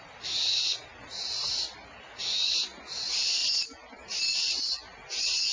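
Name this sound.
barn owl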